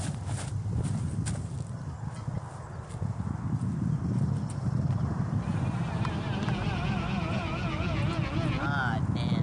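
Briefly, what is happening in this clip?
Wind buffeting the camera microphone.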